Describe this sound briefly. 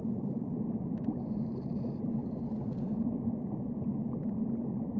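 Steady, muffled underwater rumble heard through a waterproof camera housing, with a few faint clicks.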